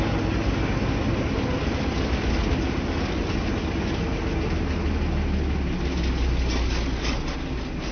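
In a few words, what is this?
bus engine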